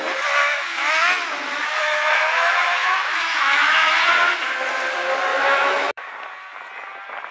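Racing sidecar outfits' 600cc four-cylinder engines at full throttle as two outfits pass close by, the pitch rising and falling. About six seconds in, the sound cuts off abruptly to a quieter, steady engine drone.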